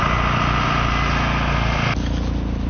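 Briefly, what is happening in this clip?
Case wheel loader with a snow plow blade passing close by, its diesel engine running loud and steady.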